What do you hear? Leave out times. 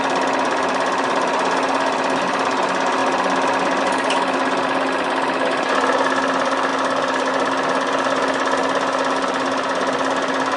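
A machine running steadily with a fast mechanical rattle and a constant hum.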